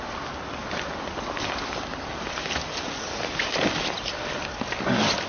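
Footsteps and the rustling of a quilted external windscreen cover being unfastened and pulled off a motorhome's cab, with one louder rustle about four seconds in.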